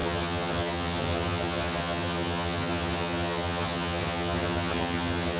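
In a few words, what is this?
noise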